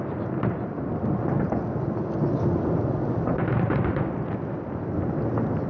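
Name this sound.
fireworks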